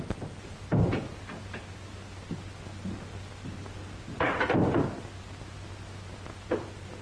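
A few scattered knocks and thumps of boots on a wooden floor and of furniture being handled, with a quick cluster of knocks about four seconds in. A faint low hum runs underneath.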